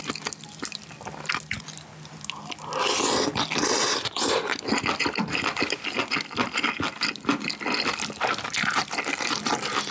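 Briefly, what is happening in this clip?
Close-up eating sounds of tomato malatang: corn noodles and rice noodles slurped and chewed, with wet smacking and clicking of the mouth.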